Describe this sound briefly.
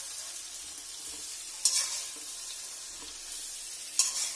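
Masala-stuffed baby brinjals frying in oil in a kadhai, a steady sizzle.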